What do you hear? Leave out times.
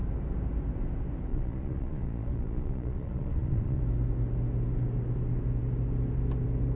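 Steady engine hum and tyre and road noise heard inside a car's cabin while cruising at motorway speed.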